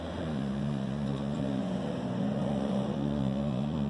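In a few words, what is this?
car engine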